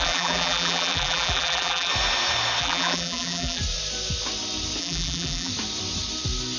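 Homemade drill press built from an old Soviet electric drill, running with a high steady whine. About three seconds in the whine drops away and a rough, ratcheting scrape takes over as the small bit cuts into a metal rod.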